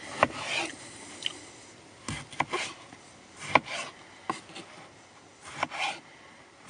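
A commando knife slicing through an eggplant on a wooden cutting board: a series of sharp taps as the blade meets the board, with short rasping cuts between them.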